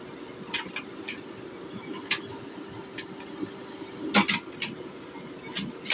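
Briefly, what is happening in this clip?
JCB 3DX backhoe loader digging: its diesel engine runs steadily while the backhoe arm and bucket give an irregular series of sharp metallic clanks and knocks as they work the soil.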